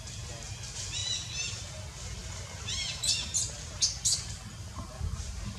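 Newborn long-tailed macaque giving short, high-pitched squeaks, several times in small groups, each one rising and falling. A few sharp clicks come in the middle.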